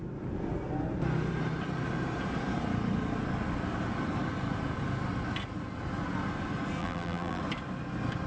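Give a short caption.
Hot oil sizzling in a wok as sesame-coated onde-onde balls deep-fry, with a few light clicks of the wire skimmer stirring them, over steady street traffic noise.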